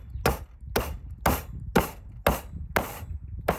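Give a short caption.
Cleaver working down the backbone of a lamb rib rack.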